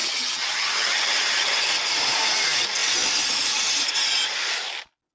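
Angle grinder with a thin cutting disc slicing through flat sheet steel, a steady grinding noise that cuts off about five seconds in.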